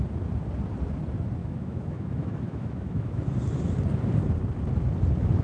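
Wind buffeting a phone's microphone during paraglider flight: a steady low rumble of airflow that grows slightly louder in the second half.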